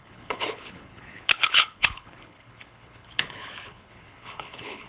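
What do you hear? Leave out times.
Compact pistols being pushed into stiff Kydex holsters and the holstered guns set down and shifted on a wooden tabletop: an irregular string of sharp plastic-and-metal clicks, clacks and short scrapes.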